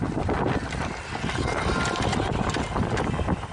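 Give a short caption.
Bicycle rolling along a paved path, with wind buffeting the microphone and frequent sharp clicks and rattles from the bike over the pavement.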